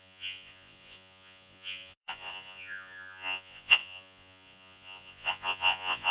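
A dog barking: a few short yaps, then near the end a rapid run of barks, about four a second. A single sharp knock comes a little before the end.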